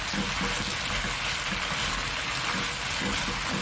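Squid and vegetables sizzling as they are stir-fried over high heat. A silicone spatula and a wooden spoon scrape and toss them in the pan in irregular strokes.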